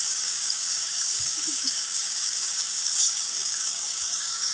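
Vegetable pakoras deep-frying in hot oil in a karahi, a steady hiss of bubbling oil as they brown in their last minutes of frying. A short louder sound comes just before the end.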